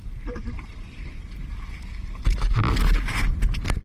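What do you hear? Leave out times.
Jet ski at sea: a low engine rumble with water around the hull.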